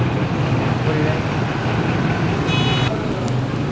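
Steady street traffic noise with a low engine hum, and a short high-pitched tone a little under three seconds in.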